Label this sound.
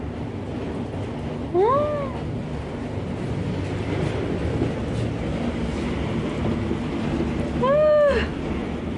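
cat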